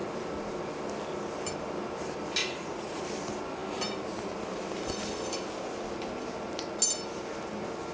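A handful of light metallic clinks and jingles as brass fittings and a chain on a liquid-nitrogen dewar's top are handled, the loudest about six and a half seconds in. A steady machine hum runs underneath.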